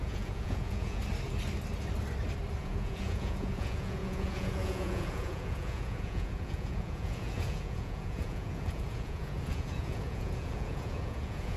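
A truck's diesel engine and road noise heard from inside the cab while driving, a loud, steady low rumble.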